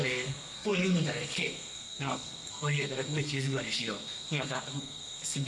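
A man and a woman talking in Burmese, in short lines with brief pauses. Behind them runs a steady high-pitched whine at two pitches.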